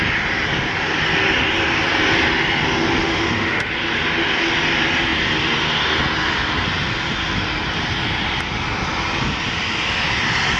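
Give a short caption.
Twin Garrett TPE331 turboprop engines of a BAe Jetstream 32 running at taxi power: a steady high-pitched engine whine over the drone of the spinning propellers.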